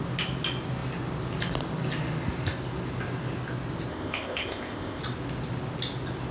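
Metal spoon clicking against a bowl of cereal and milk as it is dipped and stirred: a string of light, irregular clicks over a low steady hum.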